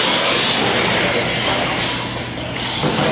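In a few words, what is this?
rc truck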